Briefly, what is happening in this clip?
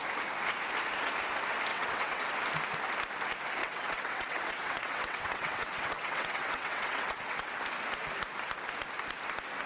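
Large audience applauding: many hands clapping in a dense, steady wash of sound.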